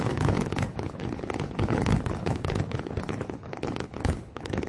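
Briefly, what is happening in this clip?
Fireworks display: aerial shells and comets bursting in rapid succession.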